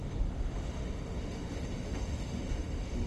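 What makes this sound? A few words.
wind noise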